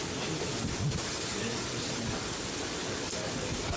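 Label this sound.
room noise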